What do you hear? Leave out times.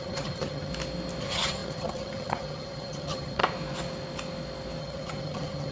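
A sheet of paper being folded and creased by hand into a paper airplane: faint rustling with a few sharp crinkles and taps, over a steady faint hum.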